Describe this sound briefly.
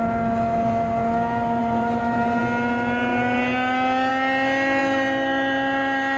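Ski-Doo snowmobile engine running at high revs as the sled skips across open water.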